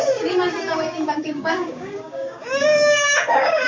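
Infant crying during an immunization jab, with one long wail about three seconds in.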